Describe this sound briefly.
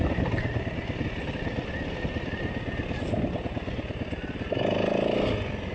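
Motorcycle engine running while riding, a steady pulsing drone with three louder surges.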